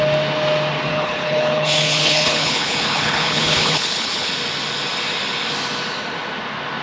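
Class 390 Pendolino electric train at the platform, its equipment giving a steady two-note whine that cuts out about three and a half seconds in. A hiss of air runs over it from about one and a half seconds in and fades out near the end.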